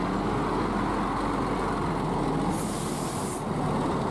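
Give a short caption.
Scania R440 tipper truck's 13-litre six-cylinder diesel running as the loaded truck drives over the quarry yard.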